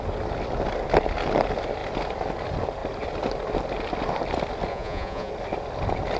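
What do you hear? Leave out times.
Bicycle being ridden along a tarmac road: steady tyre and road noise with a few sharp clicks.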